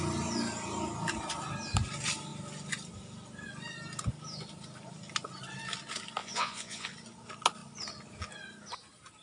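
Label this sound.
hum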